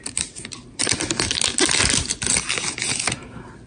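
Plastic wrapper of a basketball trading card pack crinkling and tearing as the pack is opened: a dense run of crackles lasting about two seconds, starting a second in.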